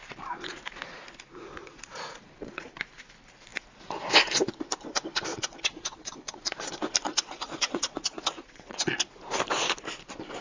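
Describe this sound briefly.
Close-miked eating sounds: a steady stream of small crackles and rustles as lettuce wraps and pancakes are handled and peeled.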